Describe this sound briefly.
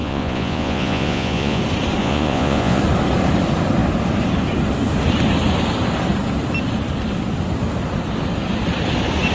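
Sea surf washing and breaking against a rocky shoreline in a steady, swelling rush, with wind buffeting the microphone.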